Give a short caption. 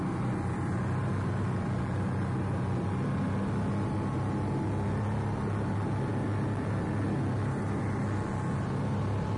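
Twin outboard motors of a passenger speedboat running steadily at high speed: a constant deep drone with a thin high whine over it, above the rush of the wake.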